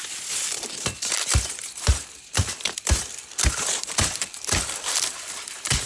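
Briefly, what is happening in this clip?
A blade chopping at sugarcane stalks near their base.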